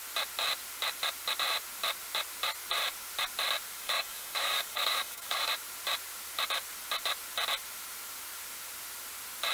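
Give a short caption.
Steady loud hiss like radio static, broken by irregular short crackling clicks that come in clusters.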